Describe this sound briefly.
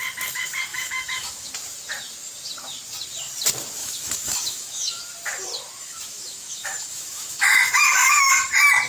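Red junglefowl decoy roosters crowing.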